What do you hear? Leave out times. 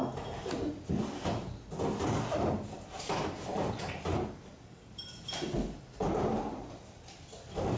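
Refrigerator being loaded: irregular knocks and clatter of the fridge door and of drink bottles set onto its shelves.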